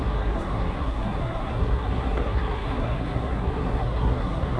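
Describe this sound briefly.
Steady low rumble of a moving car's engine and tyres on the road, heard from inside the cabin.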